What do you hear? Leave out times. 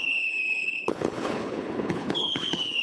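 Rongshine TKB390 1.2-inch 138-shot fireworks cake firing in rapid succession: a dense run of launches and crackling bursts, with four whistles that fall in pitch, three in quick succession and a fourth later.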